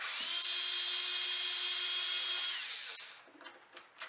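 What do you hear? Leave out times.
Cordless electric screwdriver backing out screws on a two-stroke backpack blower's air filter base and carburetor. It runs in three bursts.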